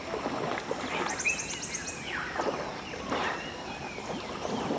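Asian elephants sloshing and splashing in river water, with birds calling in short whistles and chirps. A quick high trill sounds about one and a half seconds in.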